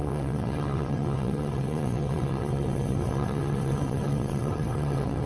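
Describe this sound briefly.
AgustaWestland AW109 twin-turbine helicopter running on the ground with its rotor turning: a steady drone with a strong low hum that holds at one pitch and level.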